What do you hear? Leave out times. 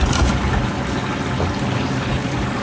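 Chopsticks handling fried spring rolls in a stainless mesh strainer.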